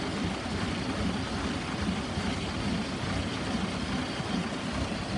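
Fiat AIFO 17.2-litre twin-turbo V8 diesel of an IVECO Magirus TurboStar 190-48 truck idling steadily.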